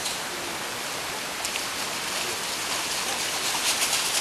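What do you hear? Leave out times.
Steady outdoor hiss of water, like rain or running water.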